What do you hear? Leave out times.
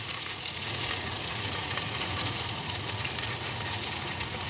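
Diced onion frying in hot oil in a stainless steel pot, sizzling steadily, with the scrape and occasional sharper knock of a spatula stirring against the pot.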